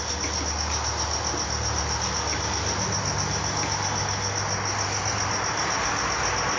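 A cricket chirping steadily, one high pulsing note repeated evenly throughout, over a low steady hum.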